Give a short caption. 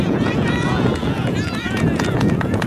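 Wind rumbling on the microphone, with short shouts and calls from players and spectators over it.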